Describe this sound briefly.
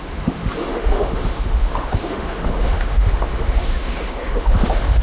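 Water sloshing and splashing around legs wading in a shallow river.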